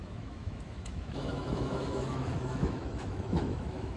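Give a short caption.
City street traffic.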